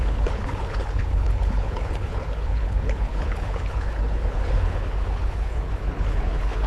Triq Għajn Tuta, Il-Mellieħa, Malta - water off the trail
water splashing in the small, rocky dock. it's a hidden dock, some kind of small ship facility hidden in the rock cliff. seemed abandoned. a concrete platform, 3 or four buildings, sort of warehouse type, in complete ruin. place covered in various trash. substantial amount of trash also in the water. every splash moves about a bed of plastic in all forms and shapes. (roland r-07)